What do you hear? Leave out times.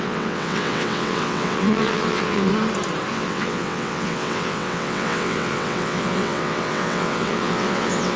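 Honey bees humming steadily on the open top bars of a hive, the dense buzz of a whole colony.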